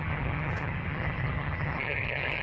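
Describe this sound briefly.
ShinMaywa US-2 amphibian's four Rolls-Royce AE 2100J turboprops running on the ground, a loud, steady engine and propeller noise.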